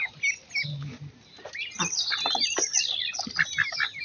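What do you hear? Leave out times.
Indian runner ducklings peeping.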